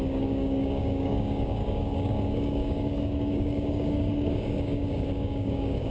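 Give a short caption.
Honda S2000's four-cylinder engine with a Mugen exhaust, heard from inside the cabin while lapping a race track. It runs at high revs, pitch climbing slowly under acceleration.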